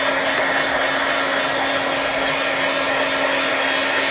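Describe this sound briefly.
Handheld hair dryer blowing steadily, with a constant motor hum, as it heats a craft-foam strip wound on a stick to set it into a spiral.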